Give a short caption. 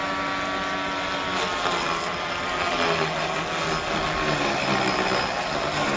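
An engine running at a steady speed.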